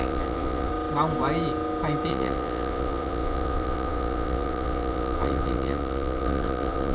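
Steady electrical hum with several held tones, with faint murmured speech underneath in places.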